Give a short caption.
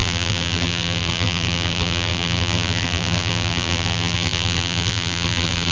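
Steady splashing rush of running water from a garden pond's water feature, a rain-like hiss.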